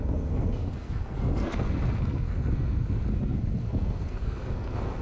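Wind buffeting the microphone as a downhill mountain bike rolls fast down a trail, with tyre rumble and a few short knocks as the bike rattles over bumps.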